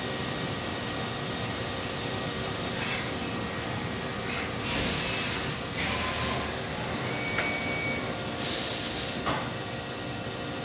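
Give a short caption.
Okuma Multus U4000 CNC mill-turn lathe powered up: a steady hum of pumps and fans with several steady tones, broken by several short hisses.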